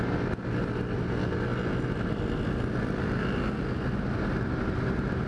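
Single-cylinder Honda CG Titan motorcycle engine running steadily at highway speed, heard from the rider's helmet with wind rushing over the microphone.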